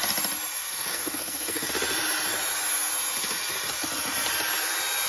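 Electric hand mixer running at high speed, its beaters whipping eggs and sugar in a stainless steel bowl with a steady whirr. The batter has reached the white, thick stage.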